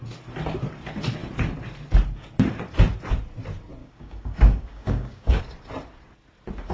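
Heavy footsteps thudding in quick succession, about two a second, as someone runs through the house.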